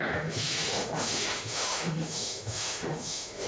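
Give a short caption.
A sheet of A4 paper being folded by hand: fingers rub and press along the crease against a tabletop in a series of quick, papery rubbing strokes.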